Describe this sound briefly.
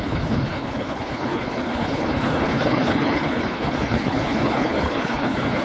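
Dettifoss, a wide, powerful glacial waterfall, giving a loud, steady, deep rush of falling water.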